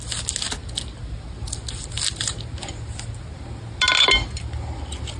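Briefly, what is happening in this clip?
Thin plastic wrapping on a sausage being torn and peeled off, crinkling in short scattered bursts.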